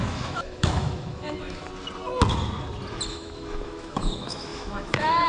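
Volleyball rally in a gymnasium: sharp smacks of hands and arms on the ball, the serve and then passes and hits, four in all, a second or two apart and echoing in the hall, with players' voices calling in between.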